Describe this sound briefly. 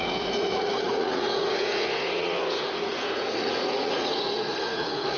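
Several 115 cc automatic racing scooters accelerating past, their engines revving, the overlapping engine notes sweeping up in pitch as they pull through the revs.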